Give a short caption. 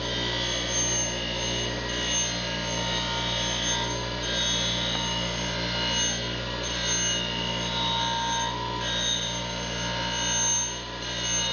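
A 3600 RPM bench grinder fitted with a fine Bear-Tex deburring wheel runs at a steady speed. The steel bevel of a short-handled adze is held lightly against the wheel, and the grinding rasp swells and eases as the edge is worked up toward the cutting edge.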